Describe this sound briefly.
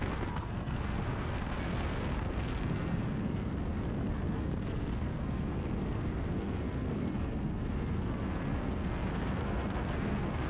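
Loud wind noise buffeting the microphone of a wing-mounted camera over a light single-engine propeller plane running steadily in flight.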